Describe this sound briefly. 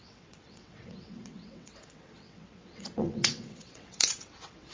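Light clicks and taps of a plastic pen and its cap being handled.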